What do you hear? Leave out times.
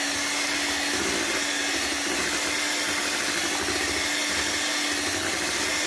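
Electric hand mixer running steadily with its twin beaters in a steel bowl, whipping cream, condensed milk and strawberry purée, with frequent short knocks.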